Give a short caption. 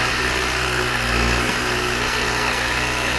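Diesel engine of a Komatsu D20P small crawler bulldozer running steadily under work.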